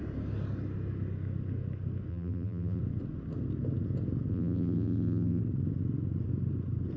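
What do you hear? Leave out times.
Vehicle engine running steadily while driving along a road, with road noise.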